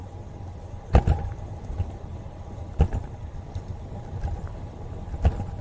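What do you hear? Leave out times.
Wind rumble on the microphone and tyre noise of a bicycle riding along an asphalt trail, with three sharp knocks.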